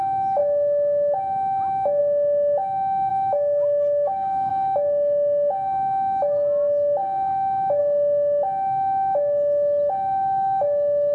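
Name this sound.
level-crossing alarm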